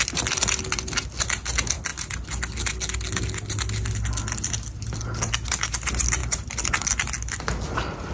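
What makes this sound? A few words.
finger tapping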